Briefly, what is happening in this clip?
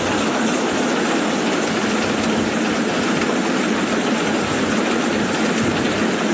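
Pearl millet threshing machine running steadily, a continuous mechanical drone and rattle.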